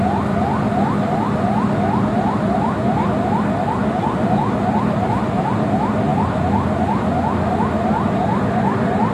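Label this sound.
siren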